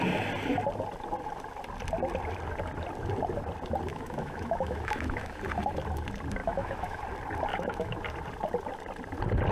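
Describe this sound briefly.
Scuba diver's regulator exhalation heard underwater.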